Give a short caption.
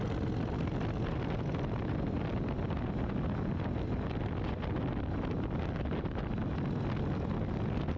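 Harley-Davidson motorcycle's V-twin engine running steadily at cruising speed on the road, mixed with wind rushing over the microphone.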